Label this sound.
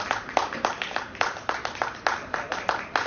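clapping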